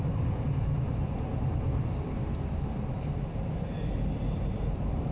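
Cabin noise of a MAN A22 single-deck bus under way: a steady low drone from the engine and drivetrain mixed with road and tyre noise.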